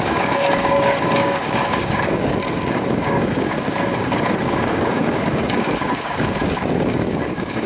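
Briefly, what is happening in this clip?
Fowler BB1 steam ploughing engine running as it works its plough cable, a steady dense mechanical clatter and rush of working steam machinery.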